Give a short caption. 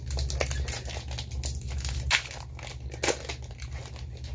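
Trading card pack wrappers being torn open and crinkled by hand, a run of irregular crackles and rips.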